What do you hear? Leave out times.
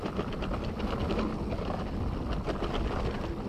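Mountain bike ridden over a rough, wet trail: continuous tyre rumble with frequent rattles and knocks from the bike.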